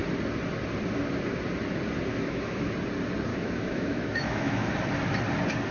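Steady fan-like hum over a wok of chicken in sauce simmering on a gas burner, with a few faint light clinks in the second half.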